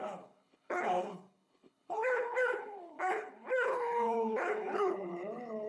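Six-month-old Greater Swiss Mountain Dog puppy howling: a few short yowls, then longer drawn-out howls that waver in pitch, the last held for well over a second. A man howls along with it to coax it on.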